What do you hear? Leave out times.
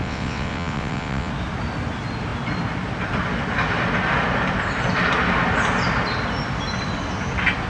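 Takeuchi TB2150R compact excavator's diesel engine and hydraulics running steadily.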